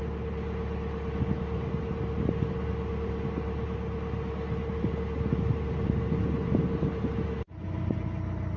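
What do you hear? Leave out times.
Narrowboat's diesel engine running steadily as the boat cruises, a constant low hum.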